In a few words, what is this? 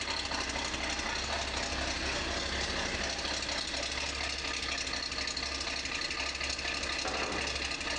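car exhaust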